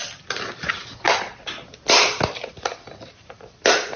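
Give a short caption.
Hard plastic bunny-shaped cases handled in the hands: irregular sharp plastic clicks and snaps, about a dozen loud ones, with softer crackling and rustling between.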